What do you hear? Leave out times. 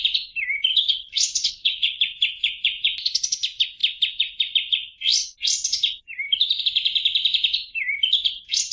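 Looped bird-lure recording of kapas tembak bird calls: high, rapid chattering trills mixed with upward-sweeping notes.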